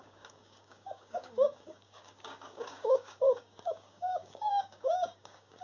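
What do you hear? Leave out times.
A dog whimpering.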